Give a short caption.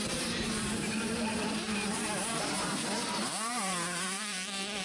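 Several 65cc two-stroke motocross bikes racing, their engines revving up and down over one another as the riders work through the corners.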